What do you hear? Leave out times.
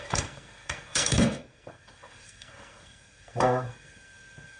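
Electric hand mixer frothing milk in a glass measuring cup.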